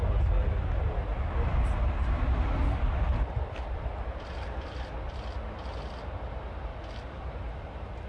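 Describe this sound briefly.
Football training ground.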